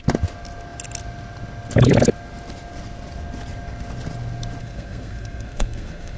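Hand-tool handling noises: two loud rustling scrapes, one at the start and one about two seconds in, and a few light metal clicks, as a spiral-flute tap in its hand tap wrench is brought up and set into the drilled stainless part. A faint steady hum sits underneath.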